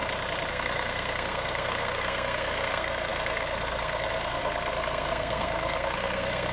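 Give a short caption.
Takeuchi mini excavator's diesel engine running steadily while the operator works the boom and bucket.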